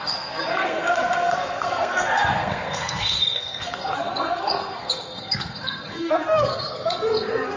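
Basketball game on a hardwood gym floor: the ball bouncing with low thuds, sneakers squeaking in short glides, and players' voices calling out.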